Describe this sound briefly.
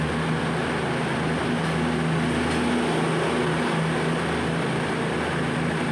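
Virgin Trains Class 221 Super Voyager diesel-electric multiple unit running through the station as an empty-stock move, its underfloor diesel engines droning.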